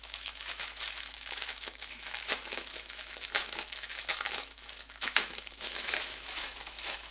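Small plastic bags of diamond-painting drills being picked up and handled, giving an irregular crinkling rustle with many sharp crackles.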